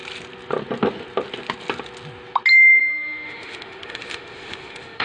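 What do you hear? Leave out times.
Plastic packaging crinkling and rustling as a bubble-wrap mailer and a clear plastic bag are opened by hand.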